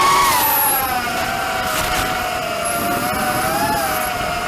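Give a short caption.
Whine of a ZMR210 racing quadcopter's 2204/2300kv Black Widow brushless motors spinning 5030 tri-blade props, picked up by its onboard camera in flight.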